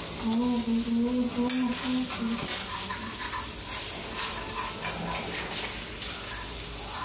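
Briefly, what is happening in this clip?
Knife and fork clinking and scraping on a plate while a baked potato is cut open, over a steady faint hiss.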